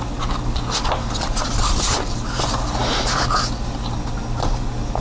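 A picture book being opened and its pages turned by hand: soft paper rustles with several light clicks and taps from the cover and pages.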